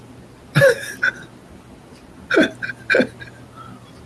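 A man laughing in three short bursts: one about a second in, then two close together near the end.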